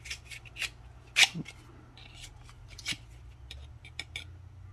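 A fixed-blade rescue knife and its hard plastic sheath being handled: a scatter of short clicks and scrapes, the sharpest about one and a half seconds in.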